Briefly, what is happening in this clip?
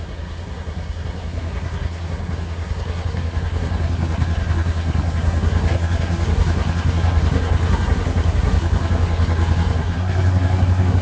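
Honda gasoline engine of a portable bandsaw sawmill idling steadily with a fast, even pulse.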